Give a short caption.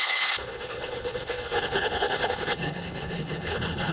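Fine steel wool scrubbing the lead-free solder seams of a stained glass box, stripping off a dark copper patina and flux residue.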